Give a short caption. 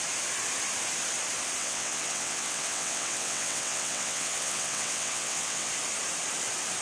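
Waterfall.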